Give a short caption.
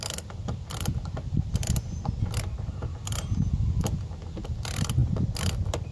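Hand ratchet wrench clicking in short, uneven strokes as it loosens the band clamp on an engine's air intake tube.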